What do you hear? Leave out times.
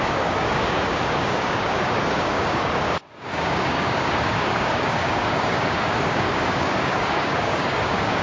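Running water, a steady rush like a stream.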